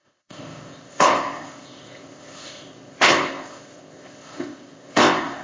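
Chapati dough being beaten down into a steel bowl while it is kneaded, which makes the chapatis soft: three sharp thuds about two seconds apart, with a lighter knock between the last two and soft kneading sounds in between.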